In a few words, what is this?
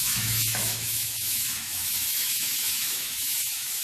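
chalkboard eraser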